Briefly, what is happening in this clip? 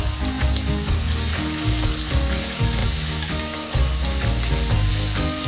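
Diced onion, scallion, garlic and peppers sizzling in hot chili oil in a wok as a spatula stir-fries them.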